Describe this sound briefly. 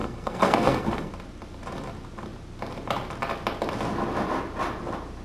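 Broken glass crunching and grinding under a man's bare feet as he shifts his weight on a pile of shards, in two bouts.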